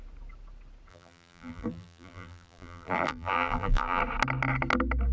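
Water sloshing and splashing against the hull and paddle wheel of a boat, over a low rumble. About two and a half seconds in comes a loud burst of splashing with a quick run of sharp slaps, which dies away near the end.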